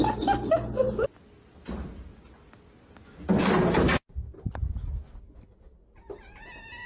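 Wet cat crying during a bath in a sink, then a loud, brief noise about three and a half seconds in. High-pitched calls start near the end.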